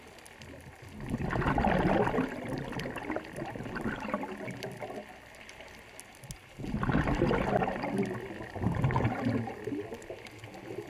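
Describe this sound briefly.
Scuba breathing through a regulator underwater.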